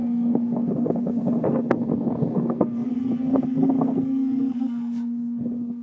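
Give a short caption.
Several conch shell trumpets (pū) blown together in one long, steady, held note.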